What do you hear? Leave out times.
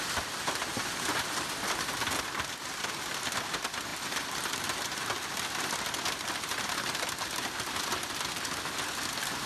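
Heavy downpour with hail: a dense, steady rush of rain and hailstones pelting the ground, full of fine pattering ticks.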